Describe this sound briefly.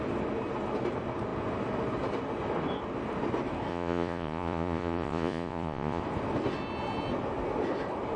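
JR East E131-series electric train running along the track, heard from inside the car: a steady rumble of wheels on rail.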